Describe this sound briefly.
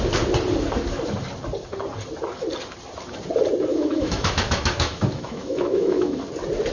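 Several Alföldi-Körösi tumbler pigeons cooing continually, their low coos overlapping.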